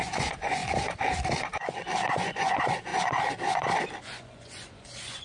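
Stone grinder (nora) rubbed back and forth over dry-roasted whole spices on a flat stone slab (shil), giving rhythmic rasping, crunching strokes that stop about four seconds in.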